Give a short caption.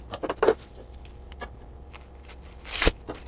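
Hands working the plastic pipes and mesh fabric pad of a cat window perch: scattered clicks, knocks and rustles as the pipes are fitted and slid into the pad's sleeves.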